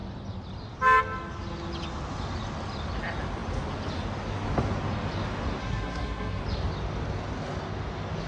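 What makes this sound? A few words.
car horn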